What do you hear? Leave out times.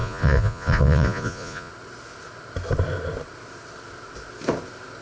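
Kitchen clatter.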